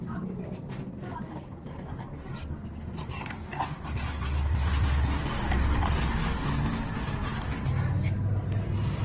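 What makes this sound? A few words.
balloon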